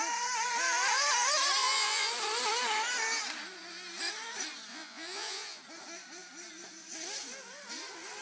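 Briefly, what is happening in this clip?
Small nitro glow engines of 1:8 scale RC buggies racing, more than one at once, each revving up and dropping back through the corners in a high, buzzing whine.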